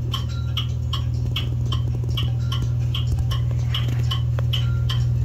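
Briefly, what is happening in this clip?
Ansonia gilt figural mantel clock ticking steadily.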